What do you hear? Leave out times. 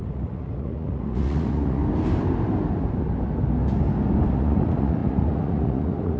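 Heavy truck engine running, its pitch rising and falling slowly.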